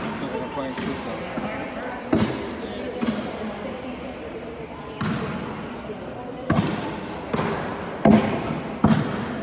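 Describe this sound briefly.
Cornhole bags landing on wooden boards: about a dozen sharp thuds at irregular intervals, echoing in a large hall, over a faint background of chatter.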